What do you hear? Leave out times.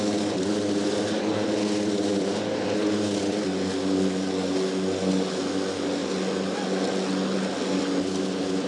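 Kärcher commercial battery lawnmower mulching long grass: a steady whirring hum from its motor and spinning blade, wavering slightly in pitch.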